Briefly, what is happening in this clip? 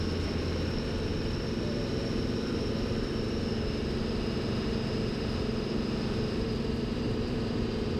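1971 American LaFrance Aero Chief fire truck's engine running as the truck drives along, heard from inside its open cab with road and wind noise.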